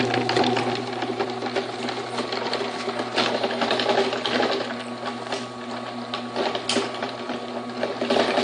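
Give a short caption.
Sand muller's homebuilt gear reduction running: a Maytag washing machine motor hums steadily while a three-tooth ball-bearing lantern gear clatters rapidly against the curved plywood rack teeth.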